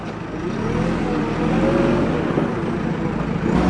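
JCB backhoe loader's engine working as the bucket digs, its pitch rising and then falling in the middle; a steadier lower hum comes in near the end.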